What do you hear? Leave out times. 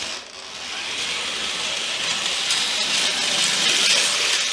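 Small clicks and rattles of model locomotive parts being handled, over a steady hiss.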